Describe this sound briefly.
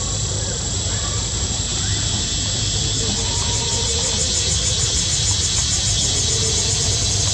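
Steady high-pitched chorus of buzzing insects over a low rumble.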